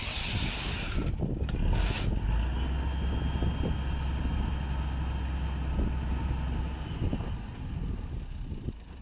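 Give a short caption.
Tractor engine running steadily while a tractor-mounted bale wrapper turns a round bale.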